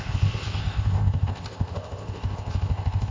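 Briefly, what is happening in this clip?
Yamaha Serow's air-cooled single-cylinder engine running at idle with an even, rapid pulsing beat.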